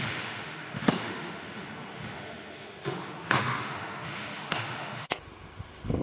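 A few sharp thuds or knocks, the loudest about half a second in, over a noisy background.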